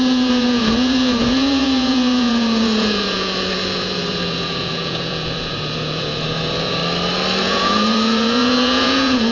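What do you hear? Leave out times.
Kawasaki ZX-10R inline-four engine at high revs, heard from an onboard camera.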